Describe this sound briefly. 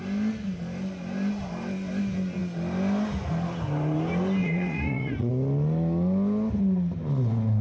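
Rally car engine on a snowy stage, its pitch rising and falling over and over as the driver works the throttle, growing louder as the car approaches and passes.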